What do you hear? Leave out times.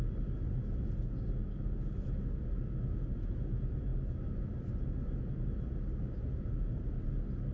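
Steady cabin noise of an Airbus A380 in flight: an even low rumble of engines and airflow with a faint steady high-pitched hum above it. A few faint light clicks.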